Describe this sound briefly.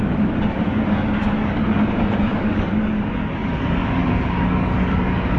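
A Boeing 777-300ER's GE90 turbofan engines running as the airliner taxis onto the runway: a loud, steady jet noise with a low hum underneath.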